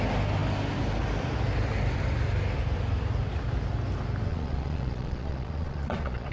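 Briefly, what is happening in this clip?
A road vehicle passing and fading away, a noisy hiss over a steady low rumble that slowly dies down.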